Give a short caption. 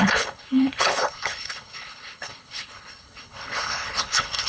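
Magazine-paper pages of a junk journal being turned by hand.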